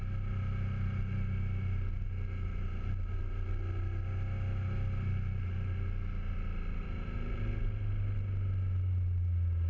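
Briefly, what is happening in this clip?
BMW motorcycle engine running under way, heard from a camera on the bike itself.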